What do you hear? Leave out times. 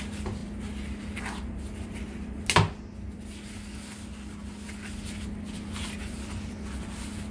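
Hard plastic washer tub parts being handled, knocking and clattering now and then over a steady low hum.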